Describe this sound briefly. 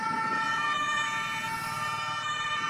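Several emergency-vehicle sirens from a police motorcycle-escorted convoy, sounding overlapping alternating two-tone (high-low) wails.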